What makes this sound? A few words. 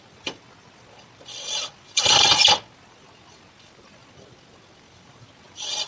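clamp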